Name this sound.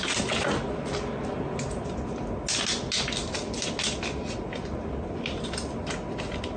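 plastic bag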